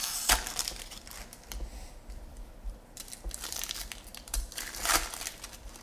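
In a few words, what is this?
card pack wrapper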